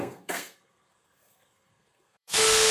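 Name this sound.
static noise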